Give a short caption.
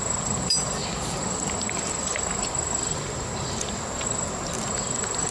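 Steady high-pitched insect drone.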